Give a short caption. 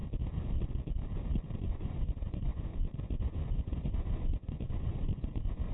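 Airflow rushing over a GoPro mounted on a spinning gyrocopter rotor blade, pulsing rapidly and evenly with the rotor's turning.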